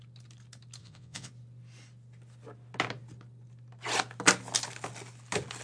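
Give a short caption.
Scattered light clicks and taps of hands handling plastic card slabs and boxes.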